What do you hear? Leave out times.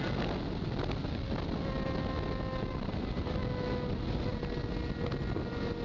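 Yamaha XJ6's straight-piped 600 cc inline-four engine running hard at high highway speed, its tone shifting a little in pitch, under heavy wind noise on the microphone.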